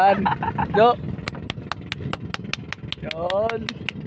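Small outboard boat engine of an outrigger bangka running, with a rapid, even ticking of about eight beats a second from about one and a half seconds in, over a low steady hum. Short bursts of voice (exclamations or laughter) come at the start and near the end.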